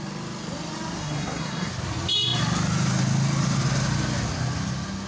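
A motor vehicle's engine passing close by, growing louder to a peak about two and a half to three and a half seconds in and then fading, with a short high-pitched beep a little before the peak.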